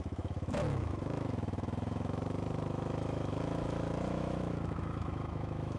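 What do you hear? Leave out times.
Dirt bike engine revving and easing off again and again as the bike is ridden along a bumpy trail, its pitch falling and rising with the throttle and gears.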